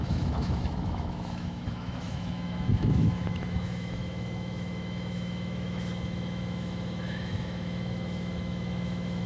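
Sailing yacht's inboard engine running hard and steady, a constant drone, with rushing wind and water noise over it. A brief louder noise comes about three seconds in.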